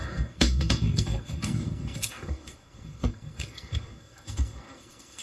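Light clicks, taps and scraping of a new metal-backed cleaner blade being seated into the plastic frame of a Toshiba copier drum unit, fading out near the end.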